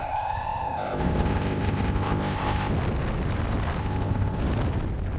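Wind buffeting the camera microphone as a tandem skydiving pair descends under an open parachute canopy, a loud steady rush. Near the start a high whoop rises and falls, lasting about a second.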